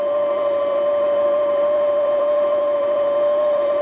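Janome 805 portable sewing machine motor running at its top speed setting to wind a bobbin: a steady high whine.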